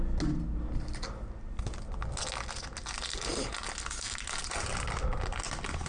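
A hockey card pack's wrapper being torn open and crinkled by hand, a dense crackling from about two seconds in. Before that come a few light clicks.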